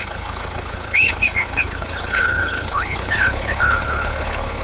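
A tractor engine running steadily with a low, even chug. A few short whistled chirps sound over it in the middle.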